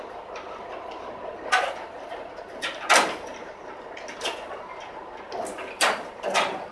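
Heavy timber and iron parts of an old cider press creaking, squeaking and knocking as the press is being dismantled. The sharp creaks and knocks are irregular: one about one and a half seconds in, a pair near the middle, and several close together near the end.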